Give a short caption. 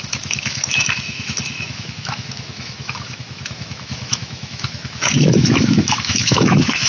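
Hands digging and scooping in wet paddy-field mud and muddy water: irregular squelches, slaps and small splashes.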